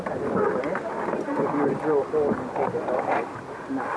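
Indistinct voices of people talking nearby, with no clear words.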